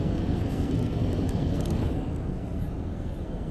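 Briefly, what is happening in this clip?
A car driving slowly over cobblestones, heard from inside the cabin.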